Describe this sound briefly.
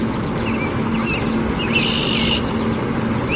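Small songbirds chirping and calling again and again.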